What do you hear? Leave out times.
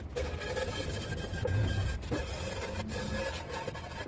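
Scraper and stiff hand brush scrubbing loosened paint off a steel skid plate: a continuous rasping scrape.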